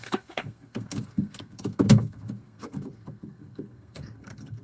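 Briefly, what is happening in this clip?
Irregular clicks, taps and light rattles of plastic and metal plumbing pipe and fittings being handled and fitted together.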